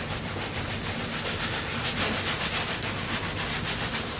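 A razor scraping through shaving lather and thick body hair on a man's back, in quick repeated short strokes, several a second.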